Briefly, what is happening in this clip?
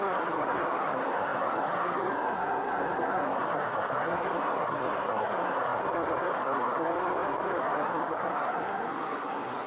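Steady rush of water from a small waterfall cascading into a pool.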